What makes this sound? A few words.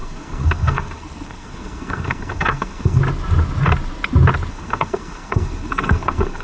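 underwater camera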